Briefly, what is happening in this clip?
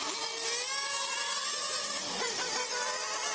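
Several radio-controlled model racing cars lapping a track, their small motors buzzing at high, overlapping pitches that keep rising and falling with the throttle.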